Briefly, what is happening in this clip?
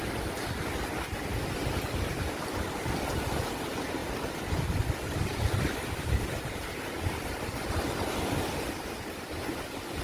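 Small waves washing and breaking on a sandy estuary shore.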